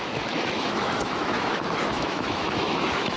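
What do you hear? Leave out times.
Wheeled metal fishing cart rolling over a concrete walkway: a steady rattling rumble with many small clicks and knocks.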